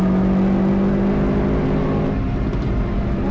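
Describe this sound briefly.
VW Golf 7.5 GTI TCR's turbocharged 2.0-litre four-cylinder engine at speed, its pitch falling as the car brakes down for a slow corner.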